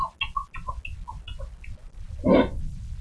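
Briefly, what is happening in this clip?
Close-up eating sounds of a man chewing a mouthful of food: small wet clicks and smacks from the mouth.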